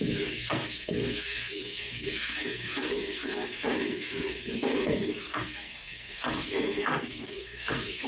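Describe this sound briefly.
Blended spice paste sizzling in oil in a nonstick pan, stirred and scraped with a wooden spatula: a steady sizzle with irregular scraping strokes through it.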